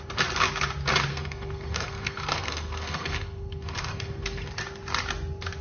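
Baking paper crinkling and rustling in irregular bursts as it is rolled and twisted into a piping cone.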